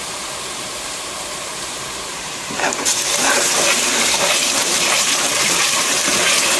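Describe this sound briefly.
Onions frying in oil in an aluminium pot.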